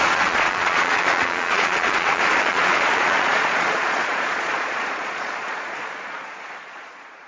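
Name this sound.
audience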